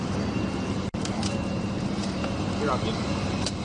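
Steady low engine hum, with faint voices in the background and a brief dropout about a second in.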